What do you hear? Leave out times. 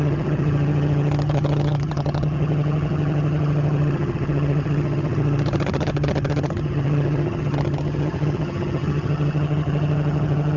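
Motorcycle engine running steadily at low road speed, heard from on the bike, with another motorcycle just ahead.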